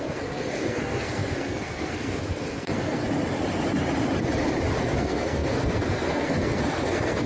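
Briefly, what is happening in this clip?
Surf breaking and washing over shoreline rocks, with a fluttering rumble of wind on the microphone.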